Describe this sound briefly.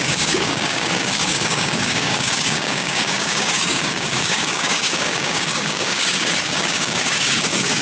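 Heavy monsoon rain pouring onto flooded ground and standing water, a steady hiss.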